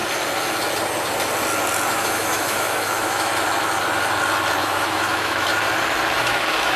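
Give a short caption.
Model train running along layout track: a steady rolling noise of wheels on the rails, with a low steady hum underneath.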